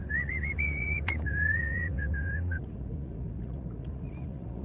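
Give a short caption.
A person whistling a tune.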